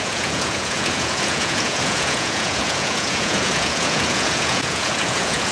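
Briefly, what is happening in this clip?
Heavy wind-driven hail, baseball-size and larger, mixed with rain, pelting pavement and parked vehicles. It makes a dense, steady clatter and hiss of countless impacts.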